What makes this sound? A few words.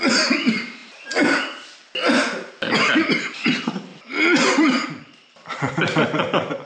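cough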